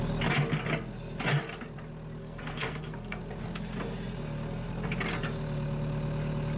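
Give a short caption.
Excavator's diesel engine running steadily while the arm and bucket dig, its drone shifting slightly with the hydraulic load.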